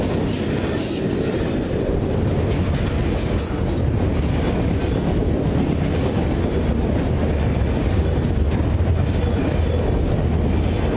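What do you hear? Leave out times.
Freight cars of a mixed manifest train rolling past at close range: a loud, steady rumble of steel wheels on rail with repeated clicks and rattles as wheelsets cross rail joints.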